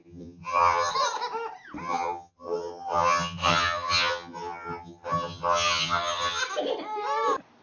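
Baby laughing in repeated high-pitched bursts, stopping shortly before the end.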